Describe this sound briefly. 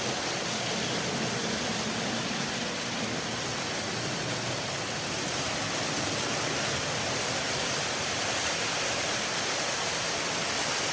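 Several early-1950s Lionel O-gauge diesel trains with twin-motor F3 locomotives running at once on MTH RealTrax track, a loud steady rushing rumble of wheels and motors.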